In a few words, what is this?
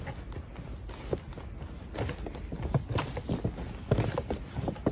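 footsteps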